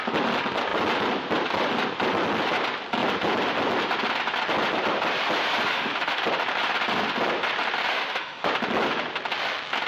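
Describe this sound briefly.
Fireworks grand finale.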